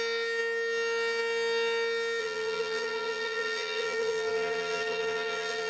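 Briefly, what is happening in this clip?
Sentry 10V2T outdoor warning siren sounding a steady alert tone during a test: one unbroken, loud held pitch with its overtones, the loudness wavering only slightly.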